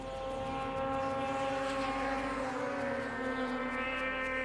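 Racing snowmobile engine running at high revs: a steady, high-pitched note that sags slightly around the middle and climbs again near the end.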